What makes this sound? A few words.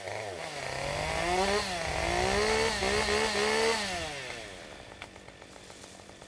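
chainsaw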